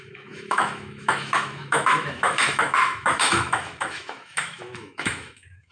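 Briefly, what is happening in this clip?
Table tennis rally.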